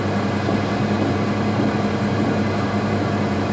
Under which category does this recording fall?
Sound effects > Objects / House appliances